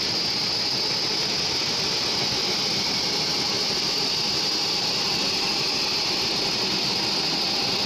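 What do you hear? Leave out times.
Large log band saw running and sawing through a mahogany log on its carriage: a loud, steady high-pitched whine over a rushing noise, with no pauses.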